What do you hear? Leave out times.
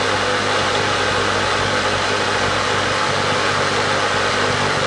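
The electric motor of a homemade table saw built from a circular saw, switched on with its rotor burnt out: it runs loud and rough with a strong hum and gives off smoke as it fails.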